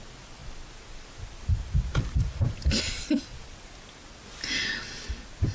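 Hand-work sounds while stitching hemp twine with a needle: a quick run of soft low thumps between about one and a half and three and a half seconds in, and two short rustling hisses.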